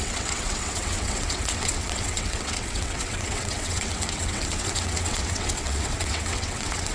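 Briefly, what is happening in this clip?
Strong wind buffeting the microphone: a steady low rumble with a few faint ticks of light rain.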